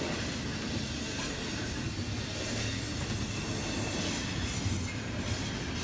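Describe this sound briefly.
A train passing close by, its cars rolling past with a steady, unbroken noise of wheels on rails.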